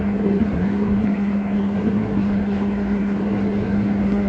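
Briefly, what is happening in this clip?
Steady low hum over a background hiss, like a mechanical fan or room equipment running, with a few faint small clicks of steel tweezers on the watch movement.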